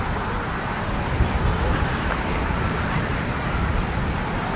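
Steady outdoor ambience: wind rumbling on the microphone over distant road traffic, with a couple of soft bumps.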